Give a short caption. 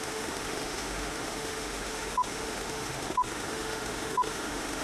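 Old-film projector effect: a steady mechanical whirr and rattle.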